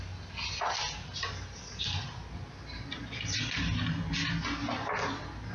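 Paper rustling as the pages of a large picture book are handled and turned, in short irregular scrapes, over a low steady hum.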